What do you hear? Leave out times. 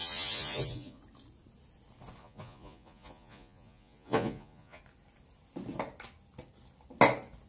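Bathroom cleaning.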